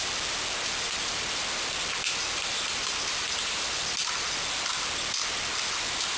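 Sharp plastic clicks and clacks from the keys of an unplugged computer keyboard as a crimson-bellied conure pulls at and chews the keycaps with its beak. There are three louder clicks about two seconds apart, with fainter ticks between them, over a steady hiss.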